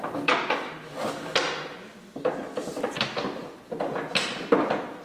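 Several sharp knocks and clatters at uneven spacing, about eight in all.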